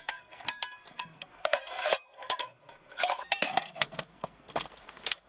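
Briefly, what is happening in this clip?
Metal camping pots, lid and mug clinking and knocking together as they are rinsed and nested, each knock ringing briefly, with water running in a concrete sink.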